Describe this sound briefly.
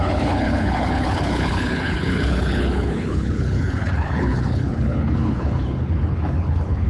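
A vehicle passing by.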